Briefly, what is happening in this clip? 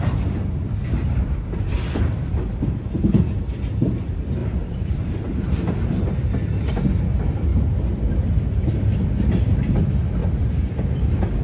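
Freight train led by diesel locomotives rumbling nearer, growing steadily louder.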